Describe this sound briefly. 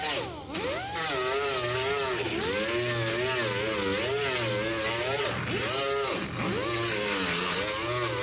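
Angle grinder grinding down a cured fiberglass mat-and-resin repair on a fiberglass car hood.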